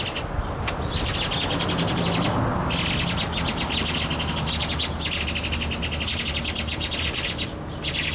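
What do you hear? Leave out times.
Goldfinch nestlings begging at the nest: rapid, high-pitched cheeping.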